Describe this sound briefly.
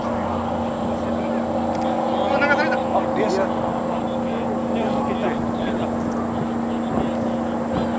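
Steady low engine hum.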